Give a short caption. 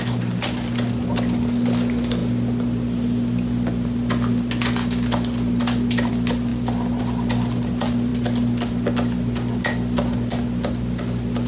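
Rooster pecking feed from a small glass jar, its beak clicking faintly and irregularly on the grain and glass, sometimes several pecks in quick succession.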